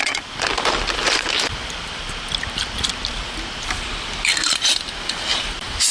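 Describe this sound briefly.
Ice cubes clattering and clinking in a stainless steel camping cup in three bursts of sharp clicks, as a whisky highball is made over ice.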